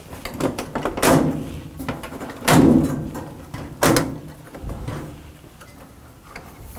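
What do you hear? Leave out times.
Microwave's metal control panel being worked loose and tipped forward: a string of separate sharp clicks and knocks of metal.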